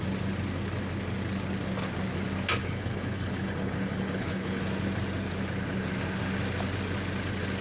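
Electric walk-behind pallet stacker humming steadily as its forks are lowered, with one sharp click about two and a half seconds in.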